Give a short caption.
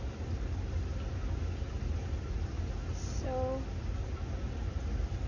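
A cooler running close by: a steady low rumble.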